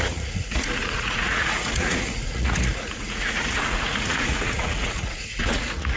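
Wind buffeting the microphone and tyres rolling hard over rocky dirt as a mountain bike descends at speed, an uneven rushing rumble that eases briefly twice.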